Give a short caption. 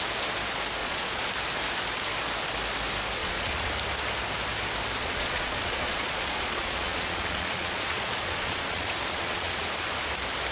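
Steady rain falling on wet paving: an even hiss dotted with many small drop splashes.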